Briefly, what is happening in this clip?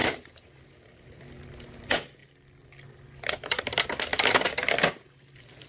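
Pressure-washer jet hissing against a plastic box fan, in short clips broken by sharp clicks.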